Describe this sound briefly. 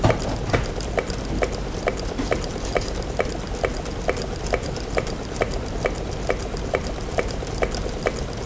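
Meccano-built Stirling engine running steadily.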